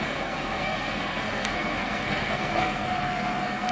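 Tatra 148 fire truck's air-cooled V8 diesel running steadily as the truck moves, with a steady whine over the engine note.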